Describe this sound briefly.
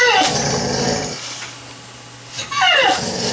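Boxer dog whining and growling in five short bouts, the whines sliding down in pitch.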